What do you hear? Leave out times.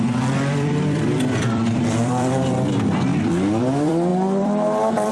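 Several demolition derby cars' engines revving up and down together, their pitches rising and falling and overlapping as the cars accelerate and slow around a dirt track.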